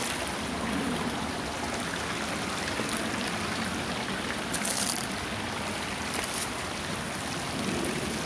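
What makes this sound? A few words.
creek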